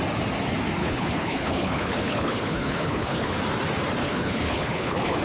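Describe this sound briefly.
Rushing white water of a mountain creek and waterfall: a steady, loud rush.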